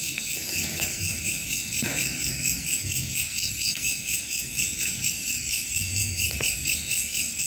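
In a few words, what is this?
cricket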